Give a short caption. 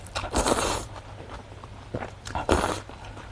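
A person slurping noodles from a bowl of soup, close to the microphone: four short hissing slurps.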